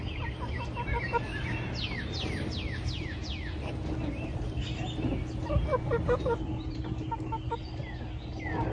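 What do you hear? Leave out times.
Backyard chickens calling.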